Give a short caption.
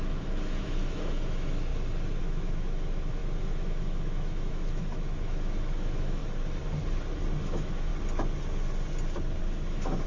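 Truck's diesel engine running steadily, a constant low drone heard from inside the cab.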